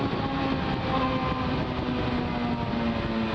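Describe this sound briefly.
Yamaha FZ6 inline-four engine under heavy wind rush, its pitch falling steadily as the motorcycle slows down from highway speed.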